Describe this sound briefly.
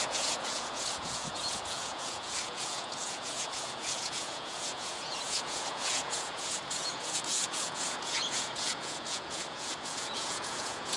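Hand sanding of a Toyota Coaster bus's painted metal roof: sandpaper rubbing in repeated back-and-forth strokes.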